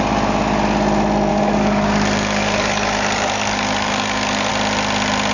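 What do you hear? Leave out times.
Denyo DPS-50SS soundproofed screw compressor's diesel engine idling steadily.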